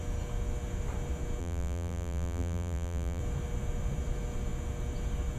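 Steady electrical hum with a constant hiss and low rumble; no distinct sounds rise above it.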